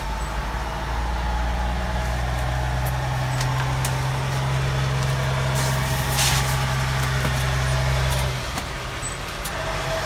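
A steady low mechanical hum that cuts off abruptly about eight and a half seconds in, with a few light knocks.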